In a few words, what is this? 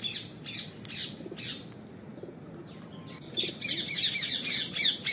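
parakeet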